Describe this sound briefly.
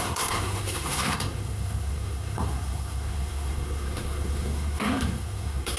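Metal baking trays sliding and clattering against an oven's wire rack as they are pushed in.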